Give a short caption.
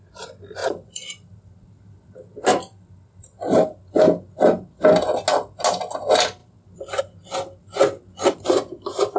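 Parts of a rusty antique sheet-metal kitchen scale being handled and taken apart by hand: scattered light metallic clicks and knocks.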